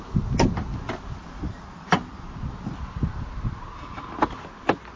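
Several sharp clicks and knocks over a low rumble.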